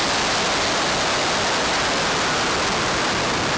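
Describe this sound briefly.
Loud rush of air over the rocket's onboard camera microphone as it climbs.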